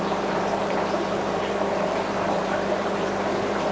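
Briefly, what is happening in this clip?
Aquarium water pump and filter running: a steady trickling, pouring water noise over a low motor hum.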